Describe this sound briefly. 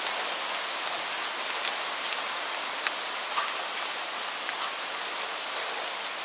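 Steady rain: an even hiss with many single drops ticking through it.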